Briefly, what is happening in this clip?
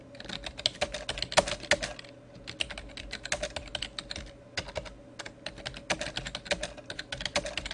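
Typing on a computer keyboard: runs of quick keystrokes with a few short pauses, over a faint steady hum.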